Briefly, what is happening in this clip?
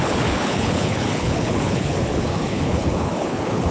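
Steady wash of ocean surf on a beach, with wind rumbling on the microphone.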